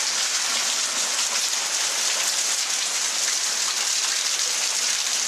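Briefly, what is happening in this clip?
Heavy rain pouring down steadily, with water streaming off the edge of a corrugated roof.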